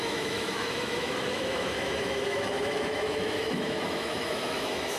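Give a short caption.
Stockholm metro train of C20 stock pulling out of the station. Its motors give a whine that rises steadily in pitch as it accelerates.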